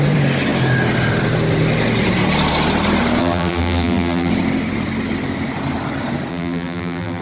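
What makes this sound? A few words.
vehicle engine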